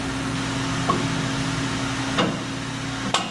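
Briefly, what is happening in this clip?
Steady machinery hum with a few sharp metallic clinks and knocks as circular saw blades and spacers are handled and slid along a gang rip saw's arbor shaft during a blade change.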